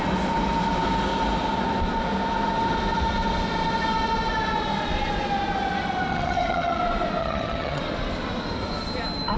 Soundscapes > Urban
Berlin - metro incomming sound
I recorded this while visiting Berlin in 2022 on a Zoom field recorder. Metro sounds.